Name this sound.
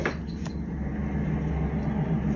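tortoise eating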